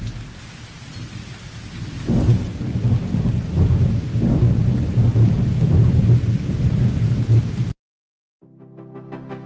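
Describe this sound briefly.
Thunderstorm.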